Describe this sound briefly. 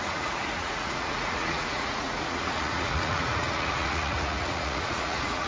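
Rain falling steadily, an even hiss.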